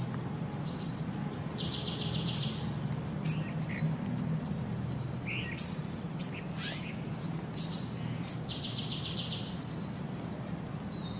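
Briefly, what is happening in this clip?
Birds chirping and whistling in short, sharp calls.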